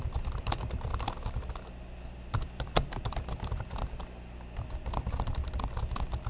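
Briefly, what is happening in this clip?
Typing on the well-worn keyboard of a 2007 MacBook Pro.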